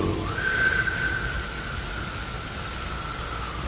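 A slow out-breath whistling faintly through the nose: a thin steady tone that holds for about three seconds and sinks slightly in pitch, over low room noise.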